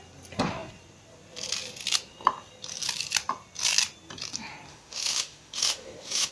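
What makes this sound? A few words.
scissors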